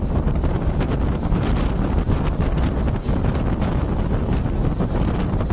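Wind buffeting the microphone held out of a moving passenger train's sleeper coach. The coach's running rumble on the rails sits underneath, loud and steady.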